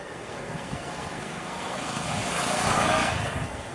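Street traffic with a motor vehicle passing close by; its engine and road noise build to their loudest about three seconds in and then fade.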